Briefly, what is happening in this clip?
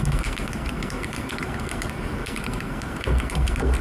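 Continuous fast typing on a Corne split keyboard in an open case, with factory-lubed Banana Split 62 g linear switches in nylon and polycarbonate housings and PBT keycaps: a steady run of keystrokes.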